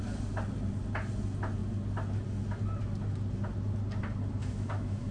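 Metal kebab skewers clicking against the steel rim of a charcoal grill as they are turned, about twice a second, over a steady low machine hum from the grill's fan.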